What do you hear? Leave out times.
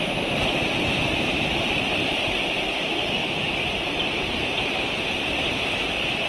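Sea surf washing steadily over a rocky shore.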